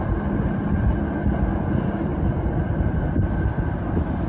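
Commuter train pulling away, a steady low rumble, with wind buffeting the microphone and one sharp thump about three and a half seconds in.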